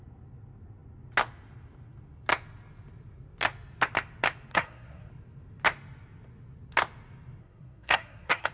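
A series of sharp snaps or claps at uneven intervals, beginning about one and a half seconds in and coming quicker toward the end, over a low steady hum.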